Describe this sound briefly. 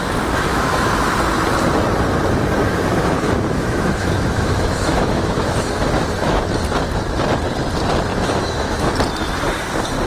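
Steady rush of wind and road noise from a scooter riding through traffic, with faint engine tones and passing trucks mixed in.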